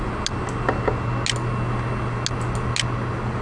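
Computer mouse clicking: about a dozen short, sharp clicks at irregular intervals, the strongest roughly once a second, over a faint steady low hum.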